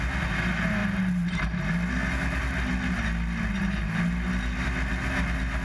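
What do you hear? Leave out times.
Polaris RZR 1000XP side-by-side's twin-cylinder engine running hard under racing throttle.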